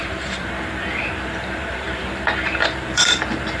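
A few light clicks and clinks as a small paint jar and its lid are handled and the lid is wiped clean with a tissue, three in the second half, the loudest just after three seconds in.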